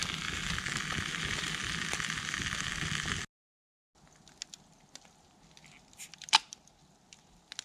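Ribs sizzling on a grate over a campfire, a steady hiss for about four seconds that cuts off abruptly. After that it is faint, with a few small clicks and one sharp knock about six seconds in.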